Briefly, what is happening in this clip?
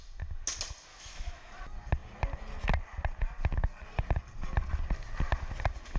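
Quick footsteps and gear knocking, heard close up from a head-mounted camera.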